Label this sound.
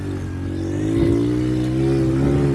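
motorcycle engine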